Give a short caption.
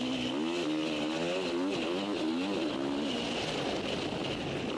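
Motocross bike engine heard close up from a camera on the bike, revving up and dropping back again and again as the rider works the throttle.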